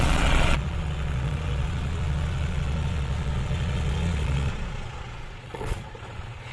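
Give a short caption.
John Deere 5039D tractor's three-cylinder diesel engine running under load, pulling a trolley full of soil.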